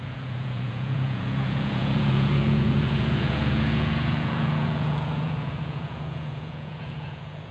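A motor vehicle driving past with its engine running, growing louder to a peak about three seconds in and then fading away.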